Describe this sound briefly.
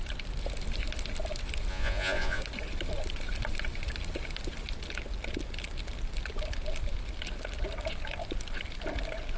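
Water sloshing and trickling around a snorkeler's camera, with a steady low rumble and many scattered sharp clicks; two louder clicks stand out.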